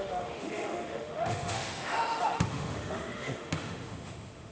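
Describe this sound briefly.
Basketball bouncing on a hardwood gym floor in irregular knocks as players run a drill, with voices talking in the background of a large gym.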